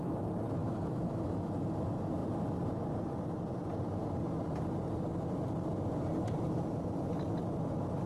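Steady, even drone of an airliner in flight, heard from inside the cabin: engine and airflow noise, low and unchanging.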